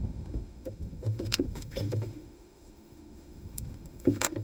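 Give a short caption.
Hand tools and gloved hands working at a boat's window frame: two short clusters of sharp clicks and knocks with dull thuds between them.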